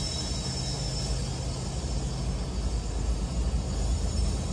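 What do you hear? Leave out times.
CSX GE ES44AH diesel locomotive, a distributed-power unit, rolling slowly past, its diesel engine running with a steady low drone.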